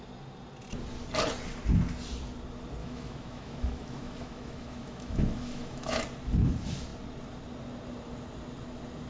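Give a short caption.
Scattered knocks and clicks of kitchen prep work, a knife on a plastic cutting board and vegetables being handled, about seven in all with gaps between them. A steady low hum runs underneath.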